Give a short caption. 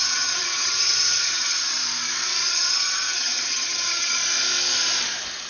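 A small remote-control toy helicopter's motor and rotor whine steadily, the pitch wavering a little with the throttle.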